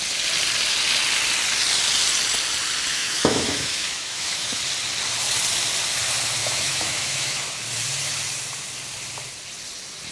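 Marinated goat meat sizzling as it fries in hot mustard oil in a karahi, just added to the pan and being stirred with a spatula. There is one knock about three and a half seconds in, and the sizzle eases off near the end.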